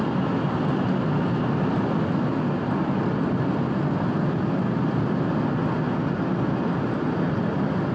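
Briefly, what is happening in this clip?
Steady running noise of a 700 series Shinkansen heard from inside the passenger cabin at speed.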